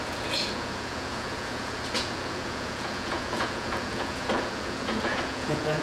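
Scattered light metallic clicks and taps as the tubular handle is worked into the socket of an aluminum floor jack, over a steady background hum.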